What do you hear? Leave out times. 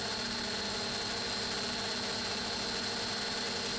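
DJI F450 quadcopter's four E300 920kV brushless motors and 9.4-inch propellers running steadily in flight, picked up by the camera on the airframe: a loud, even drone with a high whine that wavers slightly in pitch.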